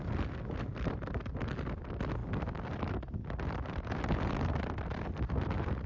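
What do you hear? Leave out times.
Strong blizzard wind buffeting the microphone in gusts, with crackling hits and a low steady rumble underneath.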